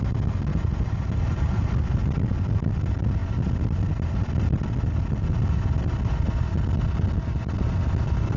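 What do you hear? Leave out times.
Steady low rumble of wind and road noise on the microphone of a moving bicycle.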